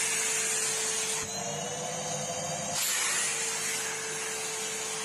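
Numatic Henry vacuum cleaner running, its hose sucking cake crumbs off a sofa: a steady motor whine over the hiss of rushing air, with a sharp click about two and a half seconds in.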